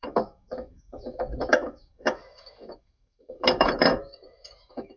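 Irregular metallic clicks, clinks and knocks of engine parts being worked by hand as a part of a Perodua Kancil engine is pulled out. The busiest cluster comes a little before two-thirds of the way through.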